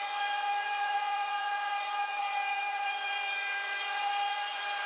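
Wood router running with a flush-trim bit to trim an MDF panel down: a loud, steady high whine with no change in pitch.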